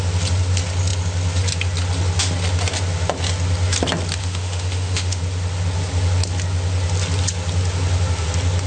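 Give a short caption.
A loud, steady low hum, like a machine running, throughout, with scattered light clicks and taps from handling raw seafood and a knife working on a plastic cutting board.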